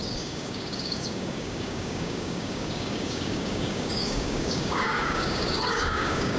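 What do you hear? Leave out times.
Forest ambience: scattered short, high bird chirps over a low, steady rush of background noise.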